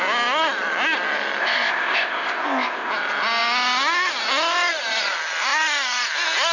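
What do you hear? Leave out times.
Small high-revving nitro engines of RC truggies being throttled hard.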